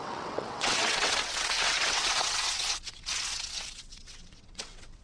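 A few light taps, then a sudden loud rush of noise about a second in that breaks into shorter bursts and dies down.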